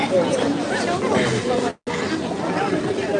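Chatter of shoppers in a crowded shop: several people talking at once, none of it distinct. The sound cuts out completely for a moment a little over one and a half seconds in.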